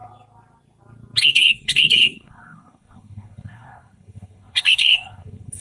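Male sooty-headed bulbul (kutilang) calling: three short, loud, warbling phrases, two close together early and one about five seconds in. A sharp click sounds just before the end.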